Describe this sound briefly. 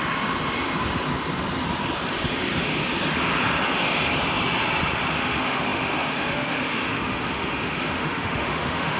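Jet airliner engines running at taxi power, a steady rushing noise that swells and fades slightly. Wind buffets the microphone.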